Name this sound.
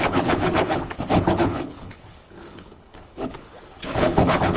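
wood cutting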